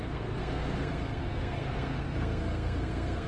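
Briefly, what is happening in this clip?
Yezdi Scrambler's 334 cc single-cylinder engine running steadily while the motorcycle rides along, heard with a dense rush of road and wind noise.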